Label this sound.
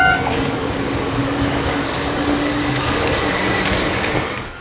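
level crossing alarm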